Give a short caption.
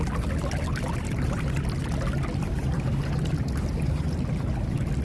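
Storm water welling up steadily out of two buried drain outlets into a river-rock-lined pool, the saturated leach line running as a discharge line.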